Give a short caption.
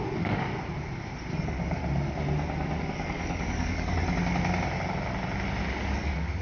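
Scania 164L V8 truck with an open exhaust pipe driving away.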